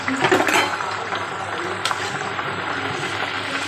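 Hot oil sizzling steadily as masala puris deep-fry in an iron kadhai, with a cluster of sharp clicks and knocks just under a second in and another click at about two seconds.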